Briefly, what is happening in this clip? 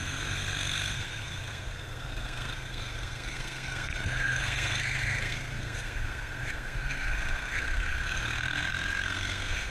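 Quad bike (ATV) engine heard from on board, its pitch climbing and dropping again and again as the throttle is opened and eased along a rough trail.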